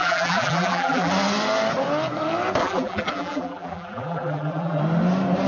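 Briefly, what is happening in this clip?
Drift cars' engines revving up and down hard as they slide, with tyre squeal.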